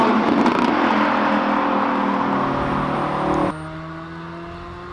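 Second-generation Audi R8's V10 accelerating hard, its pitch climbing briefly after a gear change and then fading as the car pulls away. About three and a half seconds in it cuts abruptly to an Audi S6 (C7) 4.0 TFSI twin-turbo V8 idling steadily, much quieter.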